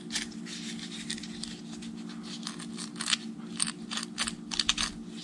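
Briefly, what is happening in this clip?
Small clicks and scrapes of plastic and metal parts being handled as a Traxxas Slash transmission is reassembled by hand, its shims and gears fitted back into the gear case.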